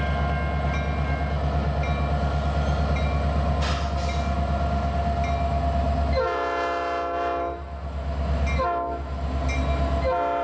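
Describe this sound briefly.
Norfolk Southern EMD SD60 diesel locomotive passing at close range with a tank-car train, its engine running with a steady low drone. It sounds its air horn in four blasts.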